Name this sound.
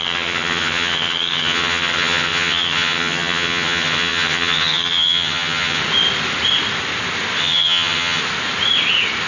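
parakeet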